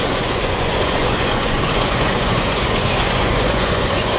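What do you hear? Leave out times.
Model diesel train running along the layout's track: a steady whirring hum from its electric motor with rolling wheel noise.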